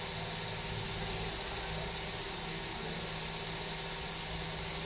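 A steady mechanical hum over an even hiss, unchanging throughout, with no distinct events.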